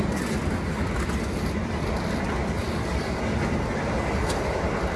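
Steady low rumble of an executive-class passenger train coach in motion, heard from inside the coach: wheels running on the rails and the coach's running noise. A faint click about four and a half seconds in.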